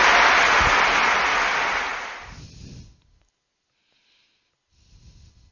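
Recorded applause fading out over about three seconds, then near silence with a brief faint rustle about four and a half seconds in.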